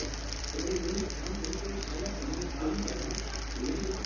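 Pigeons cooing over and over, with hot oil crackling in a frying pan.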